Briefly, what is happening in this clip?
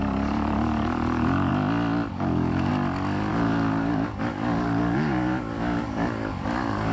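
A Yamaha YZ250FX dirt bike's single-cylinder four-stroke engine is running under riding load. Its pitch rises and falls constantly as the throttle is opened and closed.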